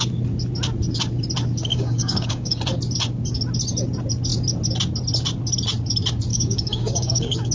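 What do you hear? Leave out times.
Squirrels chattering: dense rapid clicks and high chirps throughout, over a steady low hum.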